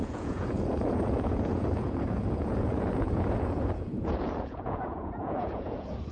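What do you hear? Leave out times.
Wind buffeting the microphone over the low rumble of a moving vehicle.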